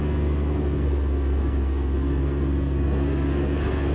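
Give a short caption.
Can-Am Ryker 900's three-cylinder engine running steadily under way, its pitch shifting with throttle.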